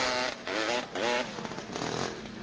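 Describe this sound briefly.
Sport quad (ATV) engine revving hard under load on a sand climb, its pitch rising and falling as the throttle is worked.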